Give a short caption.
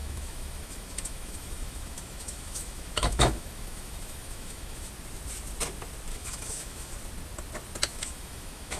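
Scattered light clicks and knocks of plastic and metal parts being handled and unclipped inside a Power Mac G5's aluminium case, a few sharper knocks among them.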